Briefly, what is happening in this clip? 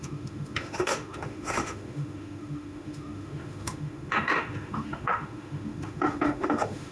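Clinks and knocks of metal spice containers, their lids and a spoon being handled over a clay dish while spices are shaken out: short scattered clicks and little clusters of taps.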